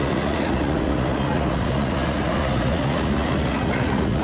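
Double-stack intermodal freight cars rolling past on the rails: a steady, loud rumble of steel wheels on track.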